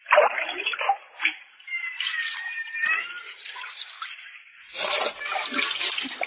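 A hand splashing and scooping in a shallow tank of seawater, picking out sea snails, with water dripping and pouring off the hand. The splashes come in irregular bursts: near the start, about five seconds in and again near the end.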